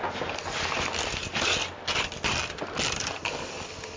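Handling noise as a steel tape measure is pulled out to set the measuring microphone one metre from the speaker: rustling and scraping with a few sharp clicks, the loudest a little under two, two and a half and three seconds in.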